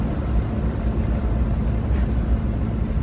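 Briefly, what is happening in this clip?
A moving car heard from inside the cabin: a steady low rumble of engine, tyres and wind.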